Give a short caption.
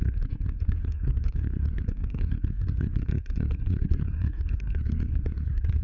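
Steady wind rumble buffeting the microphone of a camera moving along a rough dirt path, with a constant small clatter and rattle from the ride.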